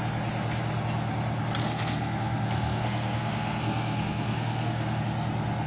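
Large truck engine idling steadily, a constant low drone. A faint short hiss about one and a half seconds in.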